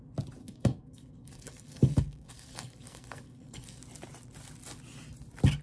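Plastic wrap crinkling as it is cut off and pressed down around a bubble-wrapped package, with a few sharp knocks and thumps, the loudest about one and a half seconds in and another near the end.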